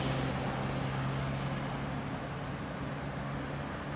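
Isuzu heavy truck driving past on the expressway: a steady low engine drone over tyre and traffic noise, easing slightly near the end.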